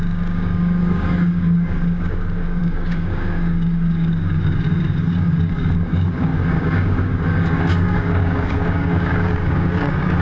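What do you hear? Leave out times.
Mini John Cooper Works race car's turbocharged four-cylinder engine running hard through a flat-out racing lap, heard from inside the stripped cabin, its revs rising and falling through the corners and gear changes.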